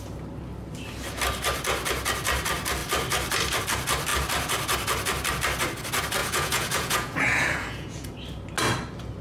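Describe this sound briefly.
Lemon rubbed up and down a metal box grater to zest it.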